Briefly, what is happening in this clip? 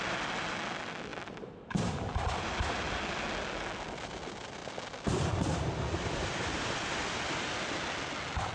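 Fireworks display.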